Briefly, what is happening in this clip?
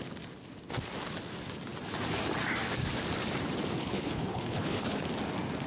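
Surf washing on the beach, with wind on the microphone. The sound dips briefly and swells again, and a few short knocks come through.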